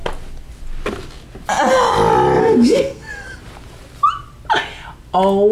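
A woman's loud, breathy wordless cry about one and a half seconds in, lasting about a second and falling in pitch, followed by short vocal sounds and the start of speech near the end.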